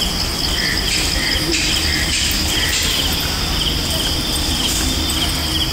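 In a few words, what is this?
insect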